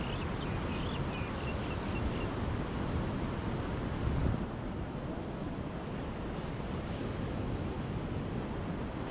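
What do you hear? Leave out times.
Mediterranean surf breaking and washing on the shore, a steady rush of waves, with wind buffeting the microphone.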